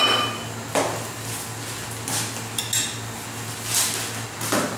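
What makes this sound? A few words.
cooking pot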